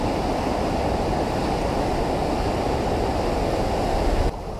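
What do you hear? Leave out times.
Steady rushing of creek water mixed with wind buffeting the microphone.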